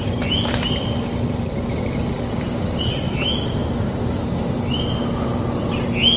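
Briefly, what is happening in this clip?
Woodland ambience.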